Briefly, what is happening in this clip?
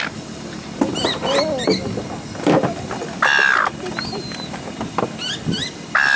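A flock of gulls calling: many short rising calls.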